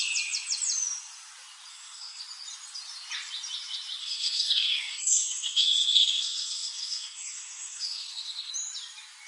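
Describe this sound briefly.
Songbirds singing.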